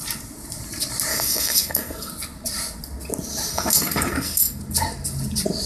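Basset hound moving about at close range: scattered short clicks and rustles, the loudest about three and a half and four and a half seconds in.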